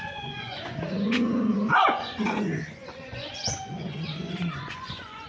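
A dog giving short yips and whines, with one loud bark about one and a half seconds in.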